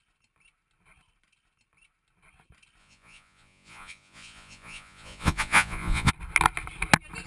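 Commotion inside a small plane's cabin just after an ocean ditching. At first there are only a few faint knocks. From about five seconds in comes a loud jumble of knocks, thuds and handling noise as the camera and passengers move, mixed with voices.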